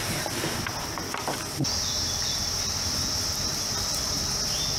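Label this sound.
insects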